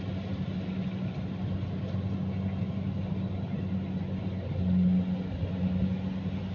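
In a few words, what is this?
combine harvester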